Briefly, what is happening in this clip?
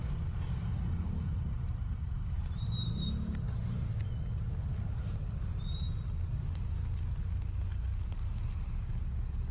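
Wind buffeting the microphone: a steady, heavy low rumble, with a few faint short high tones over it.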